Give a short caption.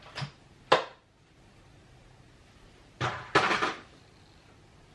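Broom sweeping a kitchen floor with a dustpan.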